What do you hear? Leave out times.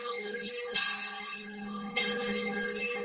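Church bell being rung.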